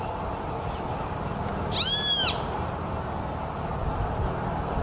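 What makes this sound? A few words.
mockingbird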